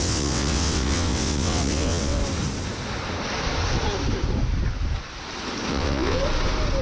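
Rushing white water around a circular river raft on a rapids ride, a loud steady wash with wind on the microphone that dips briefly about five seconds in. Near the end a long call rises and then slowly falls in pitch.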